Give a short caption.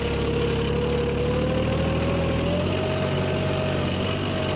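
Mahindra Oja 3140 tractor's diesel engine running steadily while pulling a tine cultivator through the soil.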